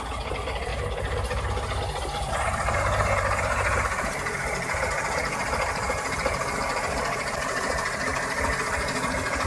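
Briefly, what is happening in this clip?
Engine of a log-laden GAZ-66 cab-over truck running steadily at low speed as it crawls through mud.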